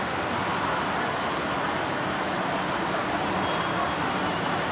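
Steady noise of road traffic passing, with no single vehicle standing out.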